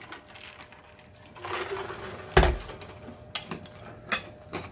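Drinking from a large plastic jug, then a single heavy thud about two and a half seconds in as the jug is set down on the table. A few short wet mouth clicks follow.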